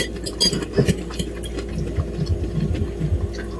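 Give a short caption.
A metal fork clinking and scraping against a ceramic bowl in irregular bursts of sharp clicks, with a short ring after some of them, as forkfuls of sautéed cabbage are picked up, with chewing between bites.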